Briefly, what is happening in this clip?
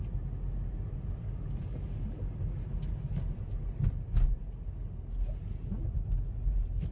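Hyundai car driving slowly on a wet road, heard from inside the cabin: a steady low rumble of engine and tyres with a hiss on top and a few sharp knocks.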